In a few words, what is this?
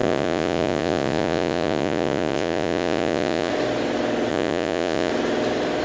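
machine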